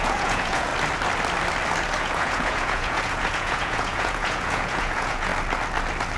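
A large audience applauding, swelling up at the start and then holding steady.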